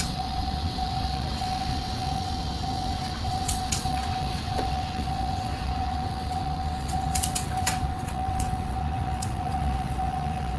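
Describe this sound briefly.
Torque wrench on the banjo bolt of the turbo's oil feed line.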